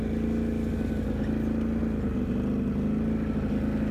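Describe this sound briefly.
Can-Am Outlander ATV engine running at low trail speed, its pitch rising and falling with the throttle.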